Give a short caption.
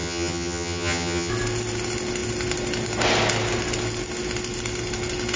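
Flux-cored arc welding on a vertical butt joint: the arc crackles and sizzles steadily as the wire feeds.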